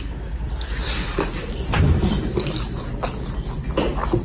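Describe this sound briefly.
Close-up eating sounds: chewing and biting a mouthful of rice and egg, with many small wet mouth clicks, while fingers mix rice on a steel plate.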